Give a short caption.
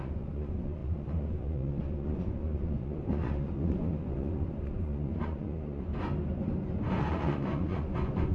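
A passenger train running along the track, heard from its rear car.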